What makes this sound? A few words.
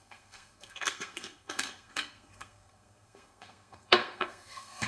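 chopsticks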